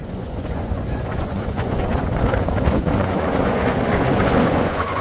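Wind rushing and buffeting over the microphone of a rider swinging through the air on a Starflyer chair-swing tower ride. The low rumble swells in the middle and eases near the end.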